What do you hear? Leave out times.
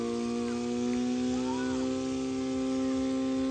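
Demolition derby car's engine held at high revs, a steady high-pitched drone that drifts slightly up and down in pitch.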